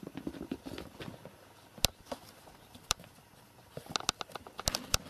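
Cats' claws scratching and scrabbling at a felt boot, a run of soft scratchy rustles, then several sharp separate clicks in the second half.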